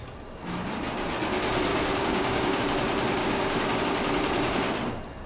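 Dayu multi-head computerized embroidery machine running in single-head mode, with only one head stitching. The loud mechanical noise and a steady hum build up about a second in and die away near the end.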